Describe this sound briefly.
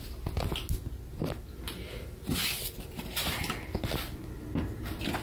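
Kittens playing.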